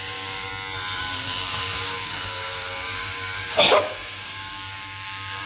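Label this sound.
hair clipper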